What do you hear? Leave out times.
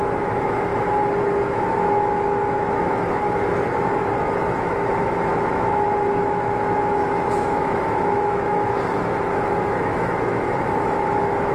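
A machine running steadily with a constant hum and a noisy rumble, unchanging throughout.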